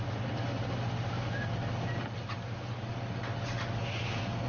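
Steady low mechanical hum, with a few faint knife taps on a plastic cutting board as raw conch meat is sliced, about two and a half seconds in and again about a second later.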